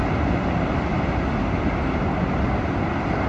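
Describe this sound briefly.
Outdoor ambience: a steady rushing noise.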